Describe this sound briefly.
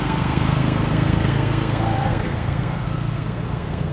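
A motor vehicle driving past on the road.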